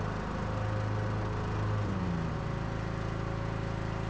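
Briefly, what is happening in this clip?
Husqvarna YTH21K42 riding mower's engine running while the blades are engaged and disengaged several times.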